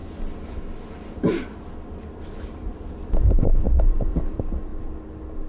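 Cloth rubbing against the microphone, then a loud burst of knocks and rattling about three seconds in that dies away over a second or so.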